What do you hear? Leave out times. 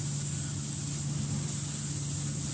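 Automatic five-axis spray painting machine and its spray booth running: a steady low hum with a constant high hiss.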